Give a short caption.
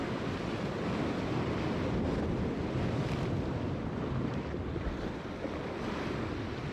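Ocean surf breaking and washing, with wind buffeting the microphone: a loud, continuous rush that eases off briefly and swells again a few times.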